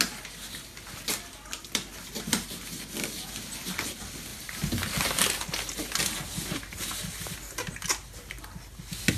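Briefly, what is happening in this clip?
27-day-old Entlebucher puppies moving about.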